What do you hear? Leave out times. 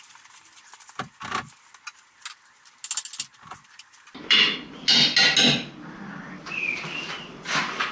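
Sped-up clinks and knocks of hand tools on metal as the transfer case is unbolted from the underside of a lifted truck.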